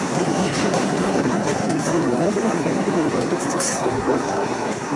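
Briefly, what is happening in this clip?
Tram rolling along its rails.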